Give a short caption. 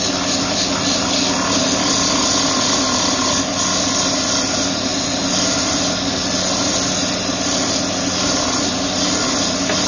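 Wood lathe running, with something rubbing and scraping against the spinning wood.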